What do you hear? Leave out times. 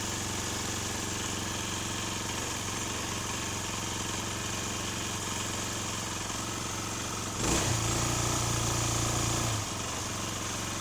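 Ferrex 3300W petrol inverter generator engine running steadily.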